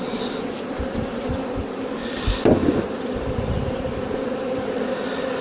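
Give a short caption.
Honeybees buzzing over an open hive, a steady hum.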